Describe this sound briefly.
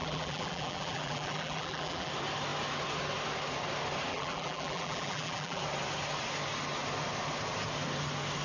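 Electric pressure washer (jet pump) running with a steady motor hum, its water jet hissing as it sprays onto the fins and casing of a window air conditioner.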